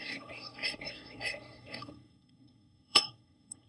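Metal spoon stirring water in a ceramic bowl, clinking against its sides for about two seconds. A single sharp click follows about three seconds in.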